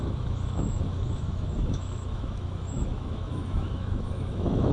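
Outdoor ambience with a steady low rumble that grows louder near the end, and a few faint, short high chirps.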